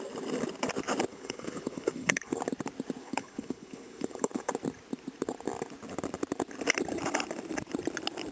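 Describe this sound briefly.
Muffled underwater noise picked up by a submerged camera: a steady low rumble with gurgling water.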